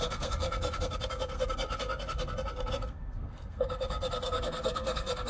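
A metal coin scratching the latex coating off a lottery scratch-off ticket in rapid, even back-and-forth strokes. There is a brief pause about two and a half seconds in, then the scratching resumes.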